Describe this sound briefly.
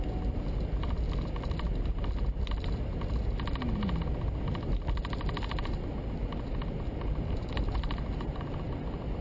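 Steady road and engine rumble inside an SUV's cabin at highway speed, with a few brief knocks.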